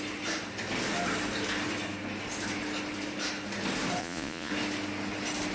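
Automatic paper dona making machine running: a steady motor hum with repeated mechanical clicks and knocks from its working cycle.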